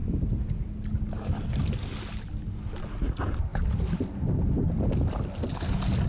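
Wind rumbling on the microphone, with water splashing as a hooked redfish thrashes at the side of the kayak.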